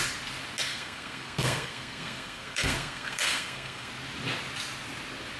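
Sharp plastic clacks and knocks from a 7u SA-profile spacebar keycap being handled and turned over in the hands, about six of them at uneven intervals, then a softer knock about four and a half seconds in as the keycap is set down on a wooden desk.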